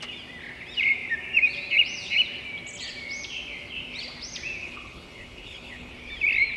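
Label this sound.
bird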